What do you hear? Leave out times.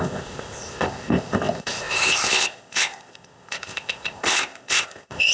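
Air impact wrench run in a few short loud bursts, spinning lug nuts onto a car wheel's studs, after light clinks of the alloy wheel being hung on the hub.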